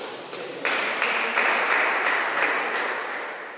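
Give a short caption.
Table tennis ball clicking off paddles and table in a rally, the hits echoing in a large hall.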